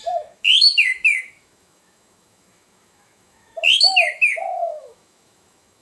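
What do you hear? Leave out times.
Orange-headed thrush singing.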